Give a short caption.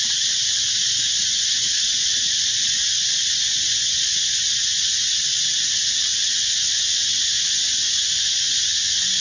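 Insect chorus in the trees: a steady, high-pitched hiss that goes on without a break or change.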